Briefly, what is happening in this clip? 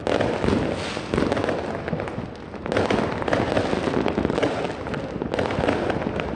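Many fireworks and firecrackers going off at once all around: a dense, unbroken crackle of overlapping bangs and pops.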